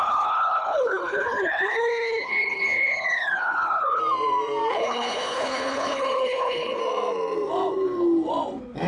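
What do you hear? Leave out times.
Wordless unaccompanied group singing.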